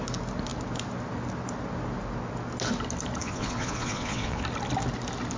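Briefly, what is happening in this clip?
Blended custard mixture poured from a blender jar into a metal flan pan over a layer of hardened caramel: a quiet, steady pour.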